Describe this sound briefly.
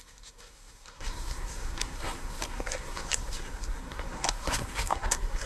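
Close-miked eating: biting into and chewing a soft chocolate crepe towel roll cake, with many sharp wet mouth clicks and smacks.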